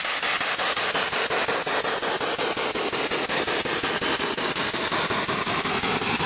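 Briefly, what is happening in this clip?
Sprinkler's jet of water spraying onto a tent.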